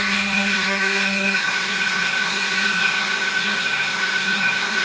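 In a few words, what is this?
palm sander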